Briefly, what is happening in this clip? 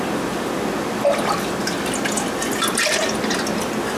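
A metal ladle clinking irregularly against a metal pouring pitcher and pot as melted candle wax is scooped and poured into the pitcher, with liquid dripping and trickling between the clinks.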